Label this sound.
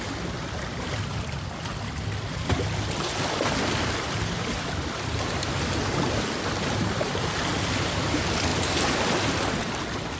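waves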